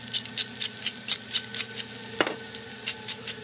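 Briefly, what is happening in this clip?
Green beans sizzling in melted butter and garlic in a nonstick frying pan.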